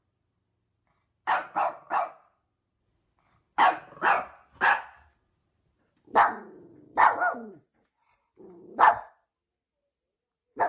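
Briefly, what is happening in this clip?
A puppy barking in short, high barks, one at a time or in quick pairs and triplets.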